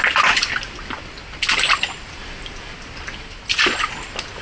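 Water splashing and dripping in a shallow rocky stream, in three short bursts.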